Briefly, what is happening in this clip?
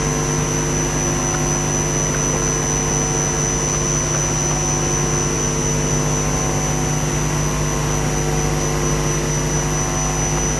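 Steady electrical hum with a thin high-pitched whine above it, unchanging throughout.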